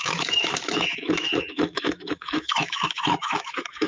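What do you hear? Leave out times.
Thick freezer frost crunching and scraping in dense, rapid crackles.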